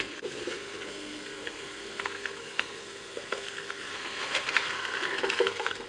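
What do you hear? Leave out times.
Coarse dishwasher salt granules pouring from a plastic bag into a plastic tub: a steady granular hiss flecked with small clicks and crackles.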